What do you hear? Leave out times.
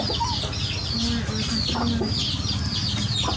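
Chickens clucking.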